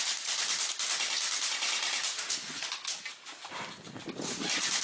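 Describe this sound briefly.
G&G Combat Machine airsoft electric rifle firing on full auto in long, rapid bursts.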